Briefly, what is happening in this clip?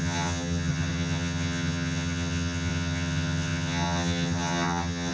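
Cold start of a Suzuki engine in a Chinese quad ATV.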